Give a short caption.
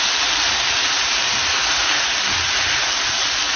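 Quinoa stir-fry sizzling steadily in hot grapeseed oil in a pan, just after coconut aminos have been poured in.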